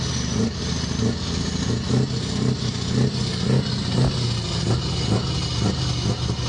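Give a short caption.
Scania R620 truck's V8 diesel engine being revved hard and held at high revs, loud and steady throughout.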